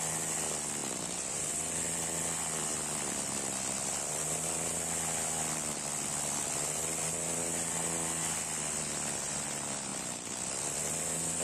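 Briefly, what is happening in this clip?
Honda four-stroke backpack brush cutter running with nylon trimmer line, cutting grass.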